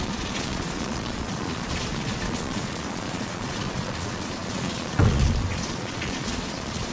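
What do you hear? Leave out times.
Steady rain falling on a concrete court.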